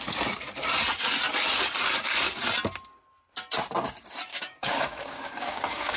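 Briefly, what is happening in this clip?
Shovel scraping and digging into rocky, gravelly soil, stones clinking against the blade.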